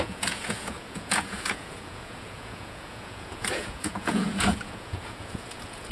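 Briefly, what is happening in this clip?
Fiberglass storage hatch lids and compartment doors on a boat being handled: a string of sharp knocks and clicks.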